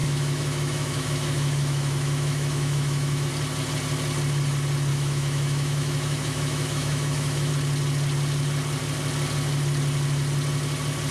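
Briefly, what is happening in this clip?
Jeep engine idling at about 800 RPM and driving a belt-driven Sanden AC compressor converted for onboard air, with a steady hiss of air filling a tire through an inflator chuck.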